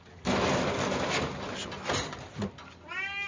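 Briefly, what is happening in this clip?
Scattered light knocks and clicks.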